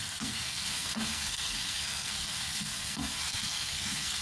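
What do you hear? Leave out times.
Sliced pumpkin sizzling steadily in oil in a non-stick frying pan while a metal spoon stirs it, clicking and scraping against the pan at irregular moments.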